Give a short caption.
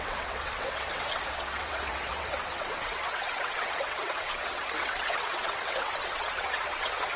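River water running steadily over shallows, a continuous rushing and trickling.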